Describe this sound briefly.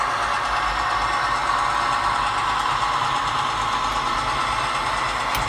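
Model-railway sound: a diesel locomotive's sound-decoder engine running together with the rattle and clatter of wagon wheels on model track as a train of tank wagons passes.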